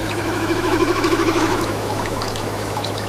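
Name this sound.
swan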